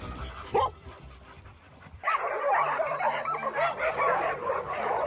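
Several dogs yipping and barking together in a dense, excited chorus that starts about one and a half seconds in. It is preceded by a couple of single short yelps.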